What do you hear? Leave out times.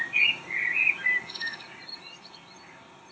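Birdsong.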